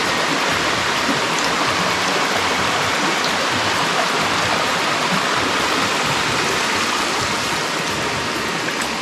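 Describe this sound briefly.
Shallow mountain stream running over rocks.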